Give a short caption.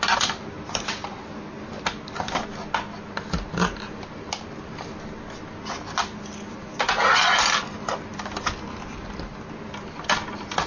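Hard plastic toy wrestling-ring parts being handled and fitted together: irregular clicks, taps and knocks.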